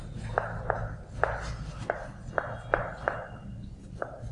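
Writing on a board: irregular sharp taps and scratches, about two a second, over a low steady hum.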